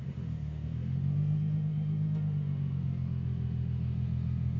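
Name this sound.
car exhaust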